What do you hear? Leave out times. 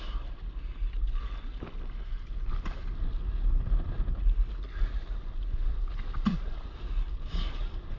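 Sea water lapping and splashing around a stand-up paddleboard, with wind noise on the microphone.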